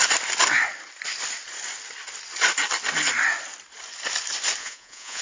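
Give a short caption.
Dry banana leaves and leaf sheaths rustling and crackling with many short sharp snaps as a freshly cut green banana bunch is handled among them.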